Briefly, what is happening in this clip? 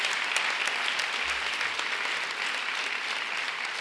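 Audience applauding: a few scattered claps.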